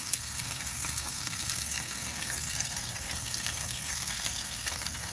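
Seared tuna steaks sizzling in hot coconut oil in a cast iron skillet: a steady hiss of frying with a few small pops.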